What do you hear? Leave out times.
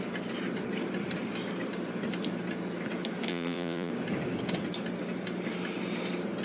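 Brass strike train of a Gilbert clock movement being run by hand to test the strike timing after a wheel was remeshed one tooth: scattered light metallic clicks and clinks of the gears and levers.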